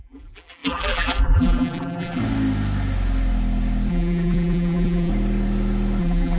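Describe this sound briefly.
A MINI's engine starting.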